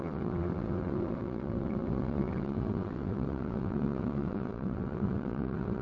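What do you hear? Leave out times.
Stage 2-tuned 2019 VW Golf R's turbocharged four-cylinder engine running on track under heavy road and wind noise.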